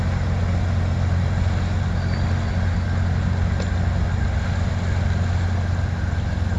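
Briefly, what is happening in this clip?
Cruise ship's engines running as it moves off down the creek.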